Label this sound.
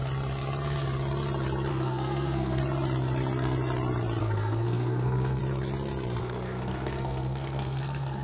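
tractor engine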